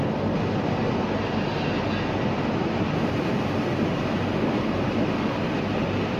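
Heidelberg GTO four-colour offset printing press running steadily, an even mechanical clatter and hum.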